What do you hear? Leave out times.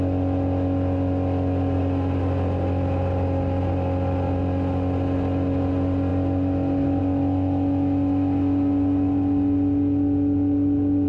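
Holden HQ race car's straight-six engine at full throttle, heard from inside the cabin.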